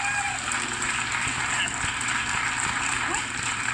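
Indistinct voices under a steady hiss: talk-show audio played through a speaker and re-recorded, so it sounds thin and muffled.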